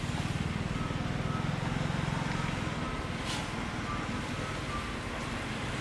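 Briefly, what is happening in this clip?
A motor vehicle's engine running with a steady low rumble.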